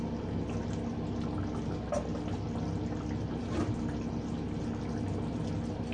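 Steady watery sound, with two sharp knocks about a second and a half apart.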